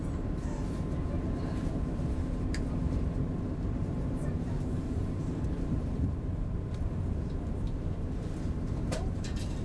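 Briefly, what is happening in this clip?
Steady rumble of a moving passenger train heard from inside the carriage: wheels running on rail, with a faint steady high tone and an occasional sharp click.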